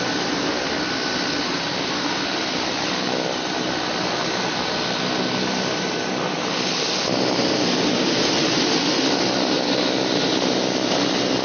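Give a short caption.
Airliner engines running loud and steady.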